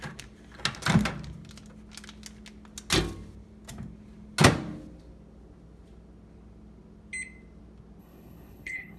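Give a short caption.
Microwave oven being loaded and set: handling rustle and three loud clunks as the door is opened, a foil-wrapped cloth packet set on the glass turntable and the door shut, the last clunk the loudest.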